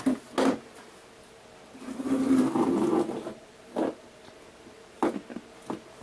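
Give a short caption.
Small knocks, taps and rustling as a baby vervet monkey handles and carries a small flashlight over carpet.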